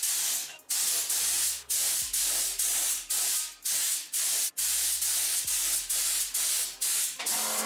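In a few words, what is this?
spray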